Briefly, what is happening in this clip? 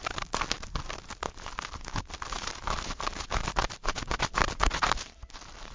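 Fast ASMR scratching and tapping close on a microphone.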